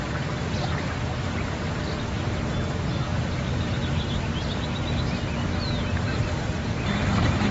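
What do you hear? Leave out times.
Calm shoreline ambience with a steady low rumble.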